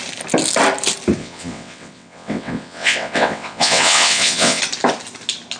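Clear cellophane shrink wrap crinkling and crackling as it is torn off a box of trading cards, in irregular bursts with a short pause midway and a denser stretch of crinkling near the end.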